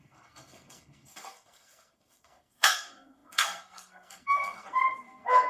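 Dog barking: five sharp barks in quick succession starting about two and a half seconds in, the later ones higher-pitched and yelping.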